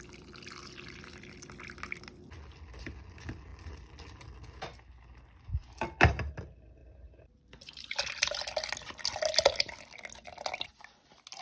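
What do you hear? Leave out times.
A paper smoothie cup is handled and its plastic lid taken off, with scattered clicks and rustles.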